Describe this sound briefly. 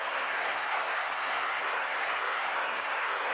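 Steady rushing of a shallow mountain stream flowing over gravel.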